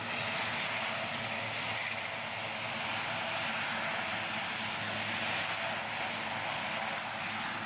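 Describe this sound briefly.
Canadian Coast Guard hovercraft running steadily: the drone of its engines and ducted propellers over a broad rushing of air and spray as it crosses the river ice to break it up.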